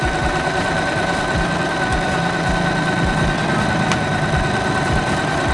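Singer Simple 3232 portable sewing machine running steadily while stitching an automatic one-step buttonhole: a steady motor whine over fast, even knocks of the needle strokes.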